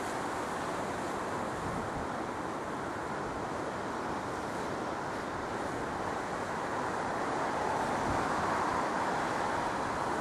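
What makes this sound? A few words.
jet engine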